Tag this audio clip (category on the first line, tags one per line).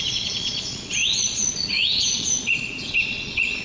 Soundscapes > Nature
Dendrophone
nature
field-recording
weather-data
modified-soundscape
natural-soundscape
raspberry-pi